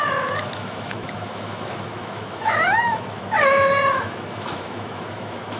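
Munchkin kitten mewing three times with a thin, high voice: one falling mew near the start, then a rise-and-fall mew about two and a half seconds in and a slightly longer, steadier one just after.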